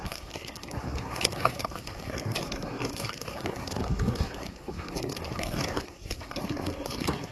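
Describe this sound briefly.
Water lapping and splashing against the hull of a small canoe as it moves across a lake, with a few short light knocks.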